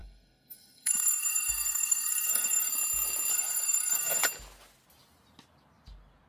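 Twin-bell mechanical alarm clock ringing steadily for about three and a half seconds, starting about a second in, then stopping abruptly with a click as a hand hits it.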